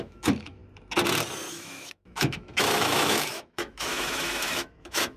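DeWalt 20V cordless impact driver hammering out fender bolts in a string of bursts, the longest about a second each, with short pauses between.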